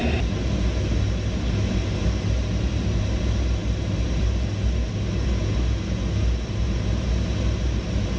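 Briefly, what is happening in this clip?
A-10 Thunderbolt II cockpit noise in flight: a steady heavy rumble of the engines and rushing air heard from inside the cockpit.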